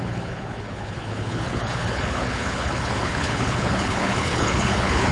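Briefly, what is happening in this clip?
Old Mercedes-Benz saloon driving slowly over cobblestones, its engine a low steady hum with tyre noise.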